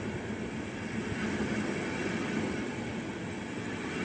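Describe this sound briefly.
A train rolling along the track: a steady rumble of wheels and wagons.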